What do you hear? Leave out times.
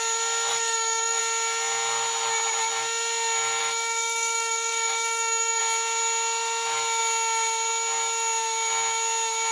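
Handheld rotary tool with a grinding stone bit running at a steady high whine as it grinds weld built up on the cutting jaws of lineman's pliers.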